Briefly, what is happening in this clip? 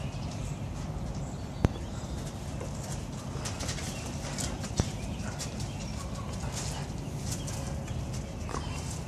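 Two dogs' claws clicking and paws scuffling on concrete as they tug and circle each other, in many short, irregular scrapes. Short chirps sound in the background.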